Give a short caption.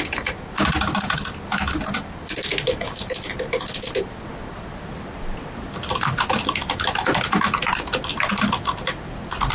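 Typing on a Razer DeathStalker V2 Pro keyboard with low-profile linear optical switches. Short groups of key presses come first.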